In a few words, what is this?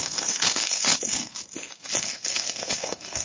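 plastic bag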